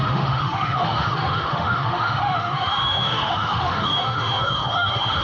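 An emergency-vehicle siren wavering rapidly up and down, over the low rumble of street traffic with motorbikes and a van passing.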